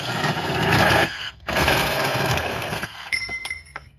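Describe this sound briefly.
Milwaukee portable bandsaw cutting through iron balusters.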